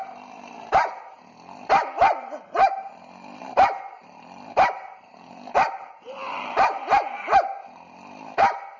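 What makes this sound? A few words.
dog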